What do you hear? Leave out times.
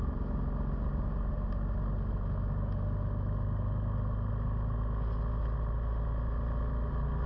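Steady low rumble of a moving motor vehicle, even throughout with no revving or breaks.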